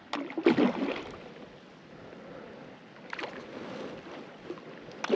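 A hooked trout splashing at the surface close to the bank: a few short, sudden splashes over a low wash of water noise.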